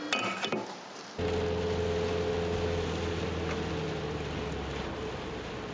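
Rain falling on a car's windscreen and roof with the engine running, heard from inside the cabin as a steady hiss over a low hum. It starts abruptly about one and a half seconds in, after a few sharp knocks.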